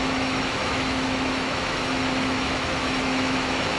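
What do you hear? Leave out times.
MFD 1800 Twin FPV plane's twin electric motors and propellers in steady cruising flight, heard from its onboard camera with a constant rush of airflow.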